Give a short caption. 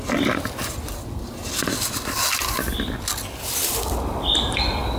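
Small birds chirping in short, repeated calls, with a few sharp clicks among them.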